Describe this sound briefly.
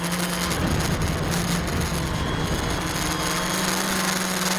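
DJI multirotor drone's electric motors and propellers buzzing in flight, heard close up from a camera mounted on the drone, the hum shifting in pitch several times as it manoeuvres.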